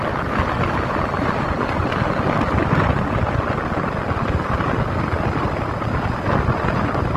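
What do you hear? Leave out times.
A 150 cc Yamaha motorcycle running at highway cruising speed.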